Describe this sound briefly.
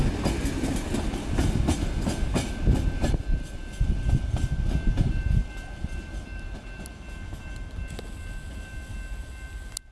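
Passenger coaches of a departing intercity train rolling past, their wheels clicking steadily over the rail joints, with a thin steady high tone over the rumble.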